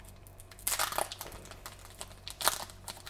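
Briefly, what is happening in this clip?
Foil trading card pack torn open and its wrapper crinkled and pulled apart in gloved hands: irregular crackling and tearing.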